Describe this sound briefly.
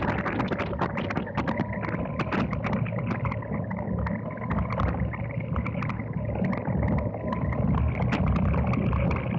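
On-board sound of an Electrathon electric race car driving on a wet track: a steady motor whine over tyre and wind noise, with frequent clicks and rattles.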